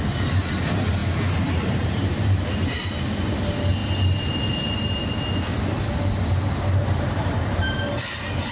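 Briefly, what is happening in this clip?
Double-stack container train of well cars rolling past at close range: a steady, loud rumble of steel wheels on the rails. High-pitched wheel squeal breaks in a few times in short bursts.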